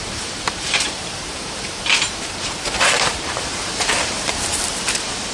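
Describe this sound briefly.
Handling noise: a scatter of light clicks and short rustles.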